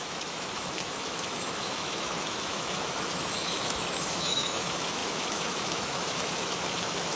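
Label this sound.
rain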